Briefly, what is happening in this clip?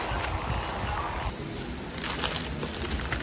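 A plastic courier mailer crinkling and rustling in irregular bursts as a cardboard-wrapped parcel is handled and pulled out of it, with cardboard scraping.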